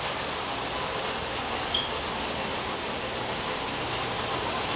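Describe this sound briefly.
Standard-gauge electric model train running steadily on three-rail track, a continuous rolling noise of wheels and motor.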